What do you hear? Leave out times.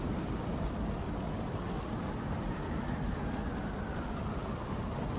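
Storm wind buffeting the microphone over heavy seas: a dense, steady rushing rumble.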